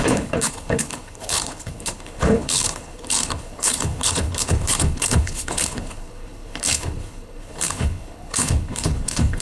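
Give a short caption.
Metal hand tools clicking and knocking as a wrench loosens and tightens a car battery's terminal clamp to reconnect the battery.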